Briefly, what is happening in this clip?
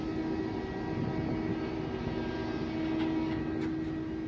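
EP20 electric locomotive and its double-deck train running with a steady electrical hum and whine over a low rumble.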